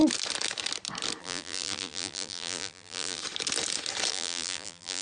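Clear plastic packaging sleeve crinkling and crackling as a sheet of red rubber cling stamps is handled and worked out of it. The rustling comes in irregular spells, with brief lulls about three and five seconds in.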